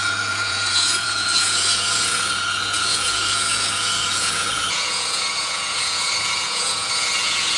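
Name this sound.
sharpening machine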